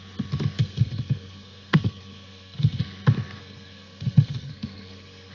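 Typing on a computer keyboard: irregular bursts of keystroke clicks, a few quick taps at a time with short pauses between, over a faint steady low hum.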